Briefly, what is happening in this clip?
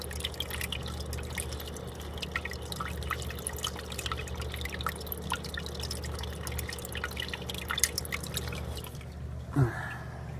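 Aquarium water circulation.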